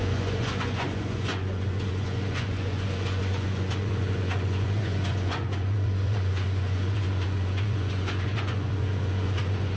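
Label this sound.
machine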